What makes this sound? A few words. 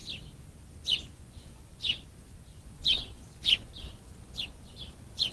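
songbird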